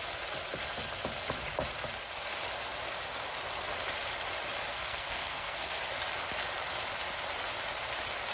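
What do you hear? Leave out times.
Chicken, onions and egg noodles sizzling in a hot frying pan while being stirred and tossed with a wooden spatula, with a couple of sharp knocks of the utensil against the pan.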